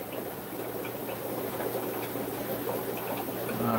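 Steady bubbling of fish-room aeration, air lines and filters running in the tanks, over a steady low hum.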